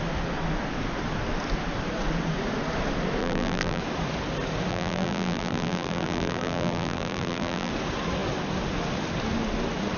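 Steady rush of flowing stream water, an even noise that holds constant throughout.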